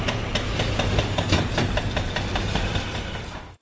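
Heavy demolition excavators working on a concrete roadway: a steady diesel engine rumble with irregular knocks and crunches of concrete being broken. It fades and cuts off just before the end.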